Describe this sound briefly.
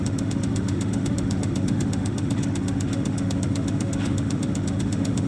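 Diesel engine of a Terex 160-2 mobile crane running steadily with a hard, knocking note while the crane lowers a suspended load.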